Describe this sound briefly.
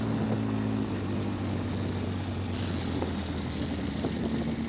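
A vehicle engine running steadily.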